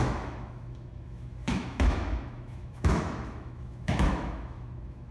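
Medicine balls slammed onto a rubber gym floor by several people doing oblique slams: a series of sharp thuds, roughly one a second, each with a short echo.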